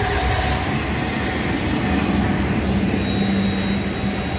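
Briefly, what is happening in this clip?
Long freight train rolling past at close range: a continuous rumble and clatter of steel wheels on the rails as covered hoppers and tank cars go by, with a few thin squealing tones from the wheels.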